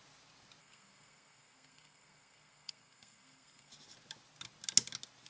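Small clicks and taps of rubber loom bands being stretched over the pegs of a plastic Rainbow Loom, with a brief louder cluster of clicks about four and a half seconds in.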